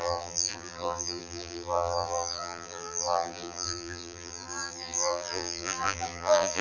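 Chickens clucking in short calls about once a second, with many small high chirps repeating throughout. A few sharp clicks come near the end.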